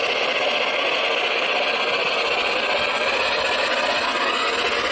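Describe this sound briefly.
Gauge 1 model LNER P2 locomotive running along the track, making a steady rattling run noise.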